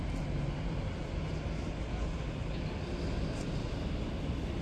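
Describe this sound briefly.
Steady low rumble and hum of the Roosevelt Island aerial tramway's cable machinery as the cabin pulls out of the station, mixed with city traffic noise.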